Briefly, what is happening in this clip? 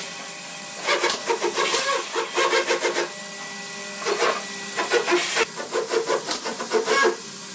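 Makita 18V cordless impact driver driving screws into pallet-wood framing in repeated bursts of rapid hammering, with short pauses between screws.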